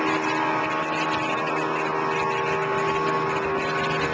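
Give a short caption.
Contender 27 center-console fishing boat running at speed offshore: a steady outboard engine drone over wind and rushing water.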